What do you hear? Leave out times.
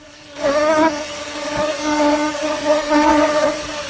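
Flies buzzing in flight: a wavering hum that swells and fades in loudness.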